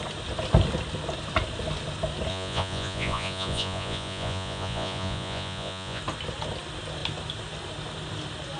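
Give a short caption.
Fish pieces being put into a simmering stew in a metal pot.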